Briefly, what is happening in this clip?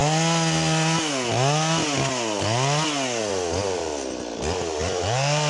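Stihl MS 170 two-stroke chainsaw cutting through a fallen tree trunk, its engine revving up and falling back over and over as the chain bites the wood.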